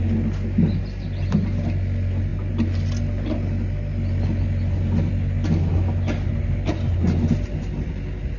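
Diesel engine of a mini digger running at idle, a steady low drone that thins out about seven and a half seconds in, with a few light knocks.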